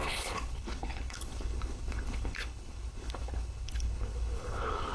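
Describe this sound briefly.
Close-miked mouth sounds of a person chewing noodles, with wet clicks and smacks.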